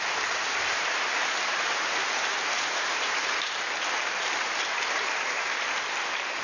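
Audience applauding steadily: a dense, even patter of many hands clapping at once.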